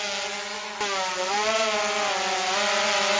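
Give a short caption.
Hubsan X4 Pro H109 quadcopter's motors and propellers buzzing as it comes down and hovers close, the pitch shifting up and down with the throttle.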